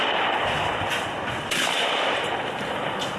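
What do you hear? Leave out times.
Shotgun shots at a clay-target shoot.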